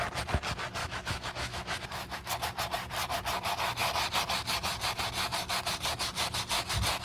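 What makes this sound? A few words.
scrubbing brush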